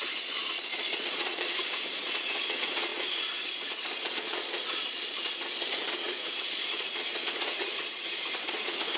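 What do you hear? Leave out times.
Long container freight train rolling past behind a JR Freight EF210 electric locomotive: a steady, loud rumble of the container wagons' wheels on the rails, with a repeated clickety-clack as the wheels cross the rail joints.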